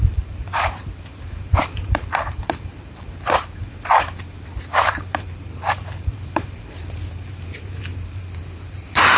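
Gloved hands handling a firework tube on a plastic base plate, with a scatter of soft scrapes and clicks. About eight and a half seconds in, a jet lighter clicks on and hisses steadily as it is held to the fuse.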